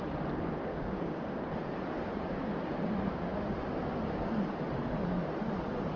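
Steady rush of river water flowing over shallow riffles and past a kayak.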